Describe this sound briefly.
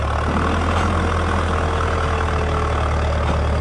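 Farmtrac tractor's diesel engine running steadily as it pulls a heavily loaded straw trailer.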